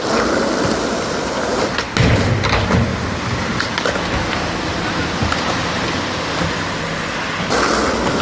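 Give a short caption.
Skateboard rolling on concrete with a steady wheel rumble, cut by a series of sharp clacks as the board is popped and lands on the concrete and the box.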